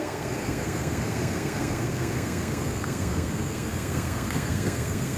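Waterfall pouring over rocks: a steady rush of water that grows a little louder about half a second in.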